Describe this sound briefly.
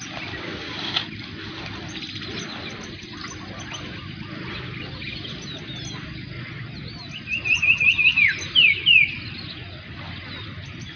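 Birdsong over a steady outdoor hiss.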